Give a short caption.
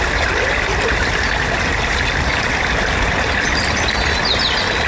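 A small stream trickling and babbling steadily. A few short, high bird chirps come through here and there.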